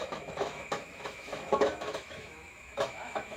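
Caramel popcorn being tipped out of a tilted black non-stick cooking pot into a glass display case. The popcorn rattles out, and the pot clatters and knocks irregularly against the machine.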